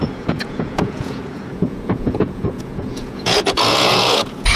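A single sharp knock, then a Milwaukee cordless drill running in two steady bursts, a short one a little past halfway and a longer one starting near the end, driving into wood.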